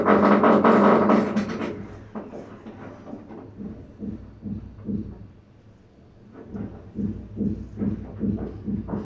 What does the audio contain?
Sound effects > Other mechanisms, engines, machines
Heavy drilling and hammering works in apt. Zone 1
Three neighboring apartments decided to remodel simultaneously, and far from being angry, I decided to record a few minutes of the torture and share it with all of you, sonic nerds of the world. Perhaps the annoyance that will accompany me for a month will be useful to someone who needs this for a project. The package includes three zones: the hammering zone, the drilling zone, and an intermediate zone where both fight equally to drive the other neighbors crazy. Enjoy the horror.
constructing, remodel, drilling, hammering, tools, demolition